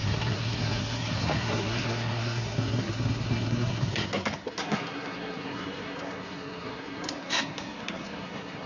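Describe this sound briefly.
BMW R 1250 GS Adventure's boxer-twin engine slowing with falling pitch, with wind noise.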